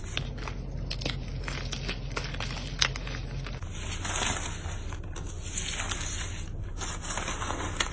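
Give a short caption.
Dry chalky chunks crushed and crumbled between fingers: a continuous run of irregular crisp crunches and crackles.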